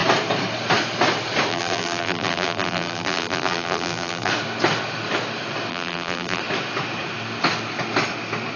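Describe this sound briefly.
SEPTA Silverliner electric multiple-unit train rolling past, its wheels clicking rapidly over the rail joints.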